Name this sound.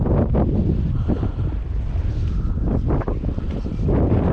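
wind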